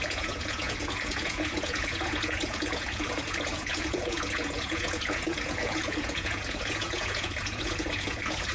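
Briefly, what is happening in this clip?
Water running and splashing steadily into a plastic koi tub, an unbroken flow with fine splashing over it.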